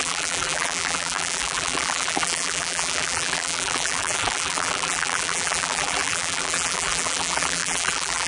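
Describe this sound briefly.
Steady rain falling.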